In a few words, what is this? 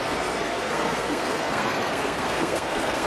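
river rapid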